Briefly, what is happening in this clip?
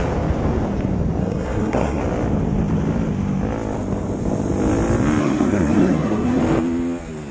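Motocross bike engine under hard throttle.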